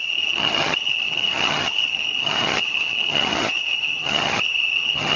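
Ngo racing-boat crew paddling in unison, the paddles striking the water together about once a second, over a shrill whistle held in long blasts that break briefly at each stroke to keep the pace.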